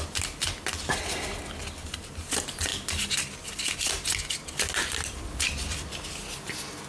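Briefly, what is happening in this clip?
A deck of tarot cards being shuffled and handled, a run of soft flicks and taps.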